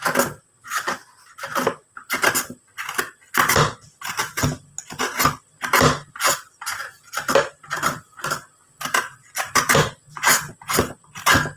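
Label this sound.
vegetable shredder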